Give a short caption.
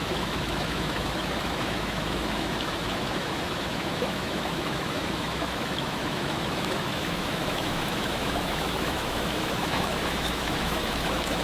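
Steady rush of a flowing river.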